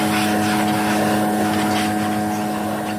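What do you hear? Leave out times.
Air spray gun hissing steadily as it sprays finish onto a wooden chair, with a steady hum underneath.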